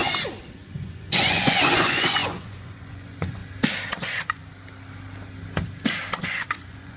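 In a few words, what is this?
air drill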